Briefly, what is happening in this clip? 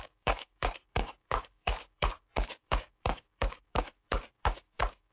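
Horse's hooves trotting on concrete: a steady, even rhythm of sharp hoofbeats.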